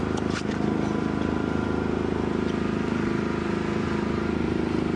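Boat engine running steadily, an even low drone, with a few sharp clicks in the first second.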